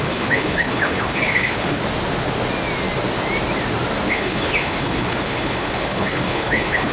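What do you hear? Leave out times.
Small birds chirping in frequent short, high calls over a steady rush of flowing water.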